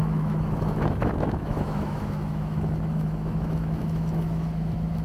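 1953 MG TD Mark II's four-cylinder engine running at a steady speed, a constant low hum heard from inside the open car. A brief rush of louder noise comes about a second in.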